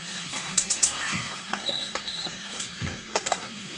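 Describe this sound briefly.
Irregular sharp clicks and ticks as an electric wakasagi (smelt) reel is worked to jig the line.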